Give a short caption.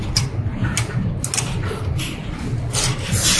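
Flexible flat print head ribbon cables being handled and bent by hand: irregular rustling with light plastic clicks and ticks, over a low steady hum.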